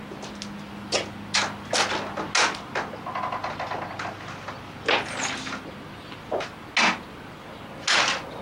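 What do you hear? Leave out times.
Hard-soled footsteps tap irregularly on a concrete path.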